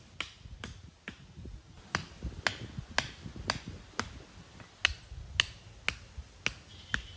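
Hammer driving wooden layout stakes into the ground: a steady run of sharp knocks, about two a second, with a short break about a second in and another about four seconds in.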